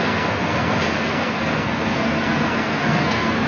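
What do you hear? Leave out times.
Steady background hum with a few sharp knocks.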